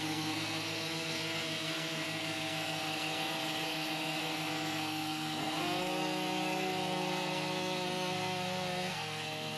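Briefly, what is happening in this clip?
Gas-powered hedge trimmer running steadily while cutting a hedge.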